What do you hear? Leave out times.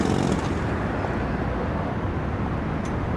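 Street noise dominated by a continuous rapid mechanical rattle.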